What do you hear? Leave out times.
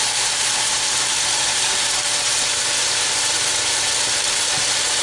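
Corretto-style coffee roaster running: a heat gun blows a steady hiss of hot air into a bread machine pan while the machine's kneading paddle churns coffee beans with a steady mechanical rattle.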